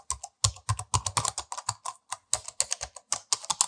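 Computer keyboard typing: a quick run of uneven key clicks, about five a second.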